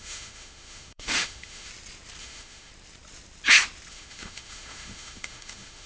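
Wild boar foraging in dry leaf litter, with faint rustling and steps, and one sharp snort about three and a half seconds in. A brief rush of noise follows a short gap about half a second in.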